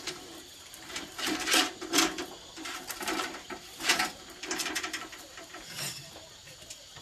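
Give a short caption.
Dishes set down on a wooden table and a cleaver chopping cooked meat on a thick wooden chopping board: a series of sharp, separate knocks at irregular intervals.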